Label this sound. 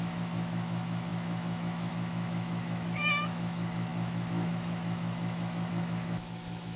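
cat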